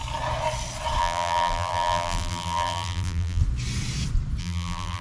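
Garden hose-end sprayer hissing as it sprays foaming coil cleaner onto an AC condenser coil. It sprays for about three seconds, stops, and starts again about a second later.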